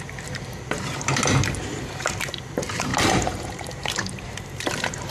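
Spoon stirring and turning pieces of meat in a cooking pot: irregular wet scrapes and clicks, with louder strokes about a second and a half and three seconds in.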